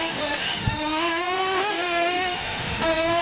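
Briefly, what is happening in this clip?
Several nitro-powered 1/8-scale R/C trucks running around the track at once, their small high-revving glow engines rising and falling in pitch as they accelerate and back off, overlapping one another.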